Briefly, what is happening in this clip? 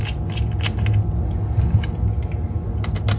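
Small irregular clicks and light metallic taps of a metal piece and small hardware being handled and fitted back onto a cassette deck's chassis, over a steady low hum.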